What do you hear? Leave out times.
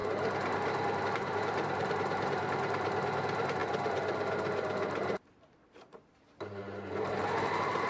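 Juki four-thread overlock serger running, stitching and trimming a fabric edge.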